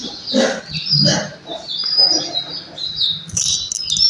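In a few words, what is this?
parakeet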